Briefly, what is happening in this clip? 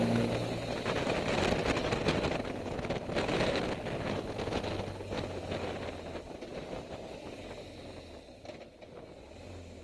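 Motorcycle engine running under way with wind noise on the microphone.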